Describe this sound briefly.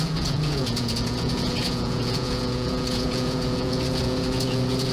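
Nissan Micra 1.0 rally car's engine heard from inside the cabin, pulling hard on a gravel stage.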